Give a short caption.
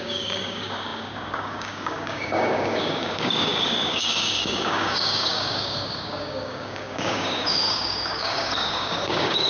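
Table tennis ball clicking off the paddles and the table during a rally, a series of sharp, short clicks.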